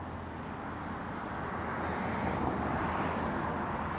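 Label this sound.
road traffic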